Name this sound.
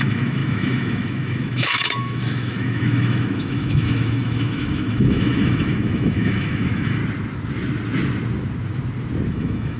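rifle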